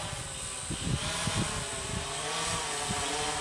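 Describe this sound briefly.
Walkera Voyager 3 quadcopter hovering overhead, its motors and propellers whining with a pitch that wavers up and down as the motors adjust. Wind rumbles on the microphone.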